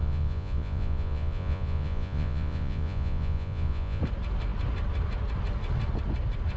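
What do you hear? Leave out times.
Loud, steady wind rumble on the camera microphone of a Stromer ST2 speed e-bike riding at about 45 km/h, with a few short knocks scattered through.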